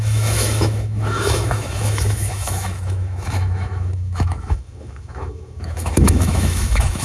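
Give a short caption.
Rustling and scraping handling noise from a handheld camera being moved around under a car, over a steady low hum.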